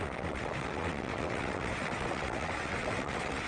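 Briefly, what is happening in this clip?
Gale-force wind buffeting the microphone over rows of storm waves breaking and washing onto a lake beach.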